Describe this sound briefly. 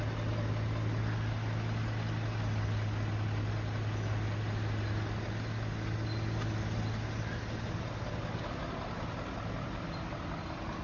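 Scania R V8 diesel truck engine idling steadily.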